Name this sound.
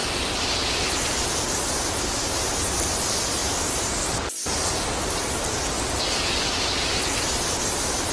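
rain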